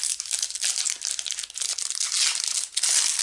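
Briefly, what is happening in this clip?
Foil wrapper of a Pokémon booster pack crinkling as it is handled and torn open.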